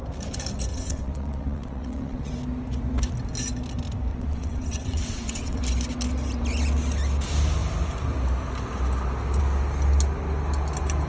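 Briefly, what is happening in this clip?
Heavy steel tire chain links clinking, jangling and scraping as a spring tensioner's leg is levered tight onto the side chain of a large tractor tire chain.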